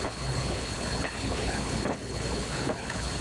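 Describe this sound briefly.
Passenger coaches of a steam-hauled excursion train rolling slowly past, their wheels clicking irregularly over the rail joints, with steam hissing from the locomotive.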